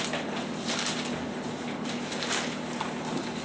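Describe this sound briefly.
Thin Bible pages being turned at a lectern: four short paper rustles.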